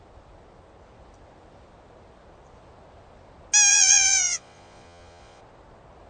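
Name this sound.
rifle shot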